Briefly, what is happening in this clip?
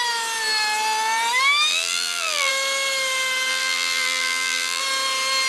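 Electric plunge router cutting along the edge of a hardwood board: the motor's whine sags in pitch as the bit bites into the wood and rises again as the load eases, over and over.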